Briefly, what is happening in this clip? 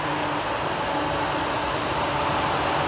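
A train rolling past close by.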